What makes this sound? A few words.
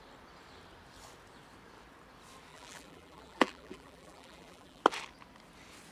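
click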